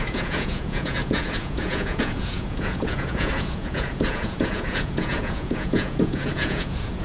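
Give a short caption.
Marker pen writing on paper: many short scratching strokes as words are written out by hand.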